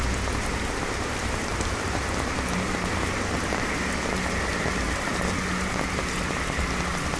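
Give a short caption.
Rain pattering on an umbrella overhead: a dense, steady patter of many drops. Underneath, a low steady hum of street traffic.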